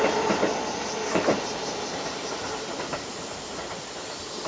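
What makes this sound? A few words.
train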